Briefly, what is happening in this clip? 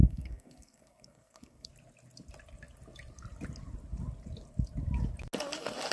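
A small mountain spring trickling and dripping over rock, with low rumbles on the microphone.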